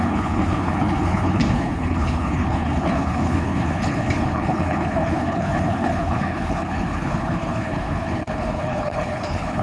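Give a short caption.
A bulldozer's heavy diesel engine running steadily under load, with a deep rumble throughout.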